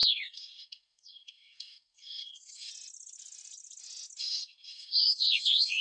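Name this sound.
songbird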